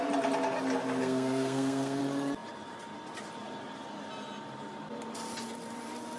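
Lathe motor running with a humming tone that drifts slowly in pitch, then cuts off abruptly about two seconds in. After it comes a quieter steady hiss and crackle of a stick-welding arc building up weld on the worn teeth of a differential pinion gear.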